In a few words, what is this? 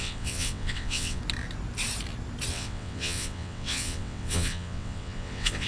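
spray can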